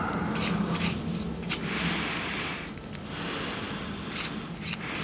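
Bristle paintbrush scrubbing over an acetone-wet 3D-printed PLA model: a soft swishing in repeated strokes, with a few light clicks.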